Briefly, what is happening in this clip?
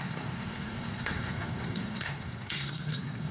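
Egg-battered potato patties deep-frying in oil in a wok: a steady sizzle.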